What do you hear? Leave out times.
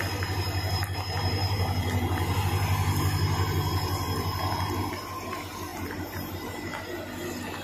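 Train locomotive's engine running with a steady low hum.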